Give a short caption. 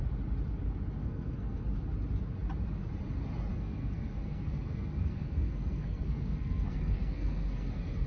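Road noise heard inside a moving car's cabin: a steady low rumble of tyres and engine.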